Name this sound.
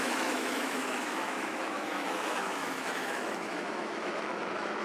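race cars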